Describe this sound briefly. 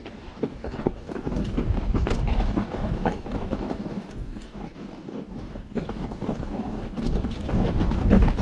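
Mountain bike descending a dirt trail, heard through a chest-mounted action camera: a steady rumble of tyres on loose dirt with constant rattles and knocks from the bike.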